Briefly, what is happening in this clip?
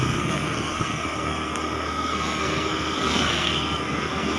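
Riding on a motorcycle: the engine running and road noise under gusty wind buffeting the microphone, with a thin steady whine over it.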